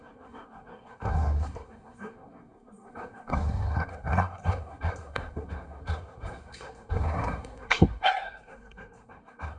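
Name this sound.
dog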